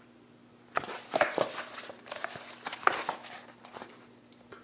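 Paper pages of a book rustling and crackling as it is handled and held up, a cluster of rustles starting about a second in and lasting about three seconds.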